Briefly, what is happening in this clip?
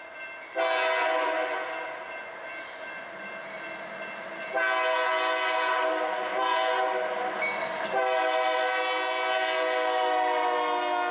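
A freight train rolls past with a steady rumble of wheels and locomotives.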